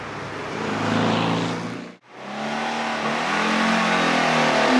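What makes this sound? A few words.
car engine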